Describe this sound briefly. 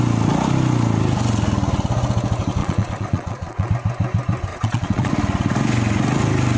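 Royal Enfield Classic 350's single-cylinder engine idling through an aftermarket Indori silencer fitted in place of the stock one, giving the steady, slow thumping Bullet exhaust note, heard close to the silencer.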